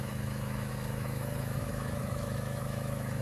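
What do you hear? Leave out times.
Engine of a BCS Ferrari two-wheel walking tractor running steadily while driving a rotary tiller that churns the soil.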